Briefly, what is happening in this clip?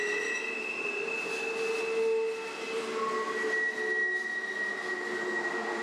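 Double-stack intermodal freight train passing: a steady rolling rumble of the container well cars' wheels on the rails, with high wheel-squeal tones that come and go at different pitches.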